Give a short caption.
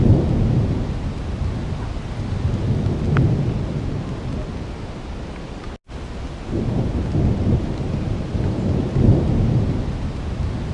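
Waterfall.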